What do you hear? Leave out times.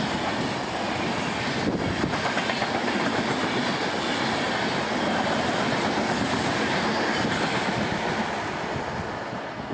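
Express train's passenger coaches passing close alongside a platform at high speed: a dense, steady rush of wheels and air with the clickety-clack of wheels over rail joints and now and then a sharp click.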